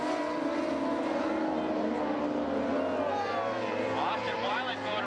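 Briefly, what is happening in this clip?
Several dwarf cars' motorcycle engines racing together on a dirt oval. The engine notes keep rising and falling as the cars accelerate and lift around the track.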